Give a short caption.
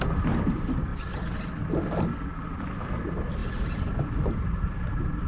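Ambience aboard a small fishing boat on the water: a steady low rumble with wind on the microphone, a faint steady tone, and a few scattered light clicks and knocks.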